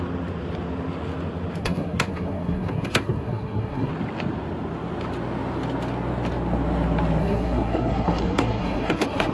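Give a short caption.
Scattered sharp clicks and snaps of a flat pry tool working plastic push-pin rivets out of a car's front bumper cover, over a steady low rumble of vehicle traffic.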